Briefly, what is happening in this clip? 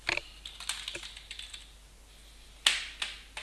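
Computer keyboard being typed on: a handful of separate keystrokes, unevenly spaced, while a short text label is entered.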